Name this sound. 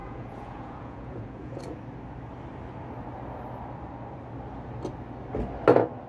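ratchet wrench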